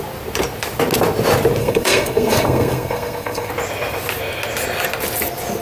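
Clicks and knocks of a hand handling the brass lever valves and hoses of a washing machine's water supply. The sharpest knock comes about one and a half seconds in, over a faint steady hum.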